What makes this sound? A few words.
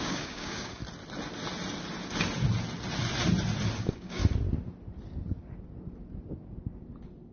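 plastic wrap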